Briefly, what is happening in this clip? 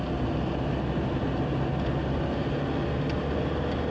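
Car engine and tyre noise heard from inside the cabin while driving at a steady speed.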